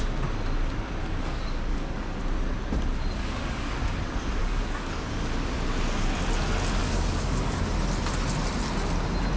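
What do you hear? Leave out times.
City street traffic: a steady low rumble of car engines and tyres.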